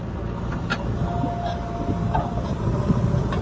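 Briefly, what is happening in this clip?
JCB 3DX backhoe loader's diesel engine running steadily while the backhoe bucket digs into sandy soil, with sharp clanks and knocks now and then from the bucket and arm.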